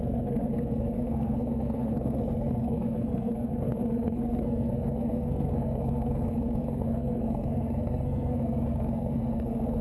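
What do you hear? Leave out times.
Slingsby T-67 Firefly's piston engine and propeller running at low power as the plane taxis.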